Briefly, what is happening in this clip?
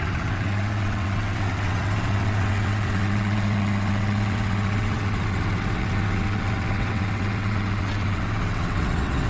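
Hesston 55-56 tractor's diesel engine idling steadily.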